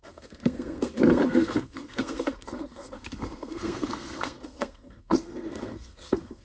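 Irregular rustling, patting and small clicks of a macerator pump's plastic parts being handled during disassembly, with one louder bump about one and a half seconds in.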